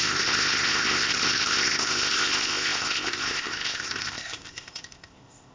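Two dice rattling rapidly against a clear plastic dome dice roller and its felt base, a dense stream of small clicks that fades and stops about four and a half seconds in as the dice settle.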